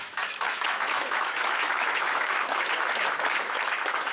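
Audience applauding, swelling within the first second and starting to die down near the end.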